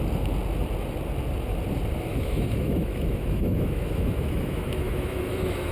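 Wind buffeting the microphone of a handlebar-mounted camera on a moving bicycle, over a steady low rumble of the tyres rolling on pavement.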